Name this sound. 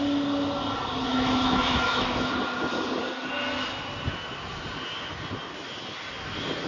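jet engine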